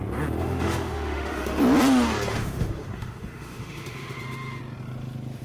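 Four-stroke dirt bike engine revving, rising hard about one and a half seconds in, then dropping to a steady idle.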